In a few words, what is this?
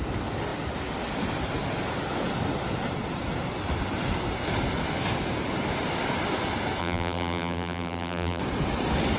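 ocean waves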